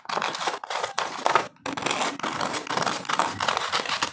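Scissors cutting through a paper sewing pattern along a curved neckline, the paper crinkling and rustling as it is turned, with a short break a little under two seconds in.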